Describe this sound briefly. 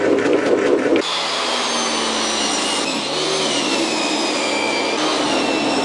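Benchtop table saw running and ripping spruce boards: a steady motor whine that dips in pitch as the blade takes the load. The sound changes abruptly a few times.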